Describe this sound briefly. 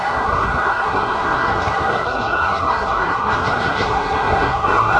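Fire truck sirens wailing, at least two overlapping, each slowly rising and falling in pitch, over steady held horn tones.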